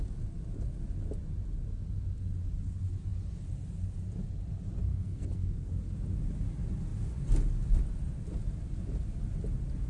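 Steady low rumble of a car's cabin while driving in heavy rain, with scattered faint ticks of raindrops on the car. Two louder thumps come about seven seconds in.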